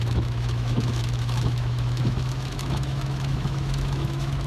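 Heavy rain hitting a car's roof and windshield, heard from inside the cabin, over a steady low hum from the moving car that rises slightly in pitch about halfway through.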